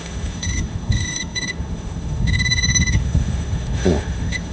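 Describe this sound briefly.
Metal-detecting pinpointer beeping as it is probed into a dig hole over a buried metal target.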